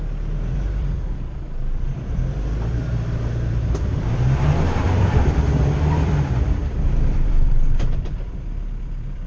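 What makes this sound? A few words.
car engine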